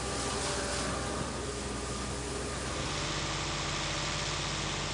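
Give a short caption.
Penta 4120-HD vertical tub mixer wagon running.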